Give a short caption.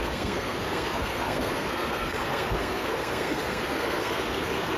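River water rushing steadily over rocks in a shallow riffle, with a few short low bumps.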